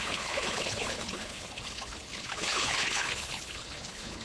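Water pouring and trickling from a tipped plastic storage tote into a shallow muddy pond, with a louder splashing stretch about two and a half seconds in.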